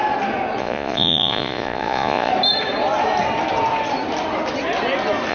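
Spectator voices and shouts in a large gym, with a short, steady, high referee's whistle blast about a second in, starting the wrestling. Two brief, higher chirps follow about a second later.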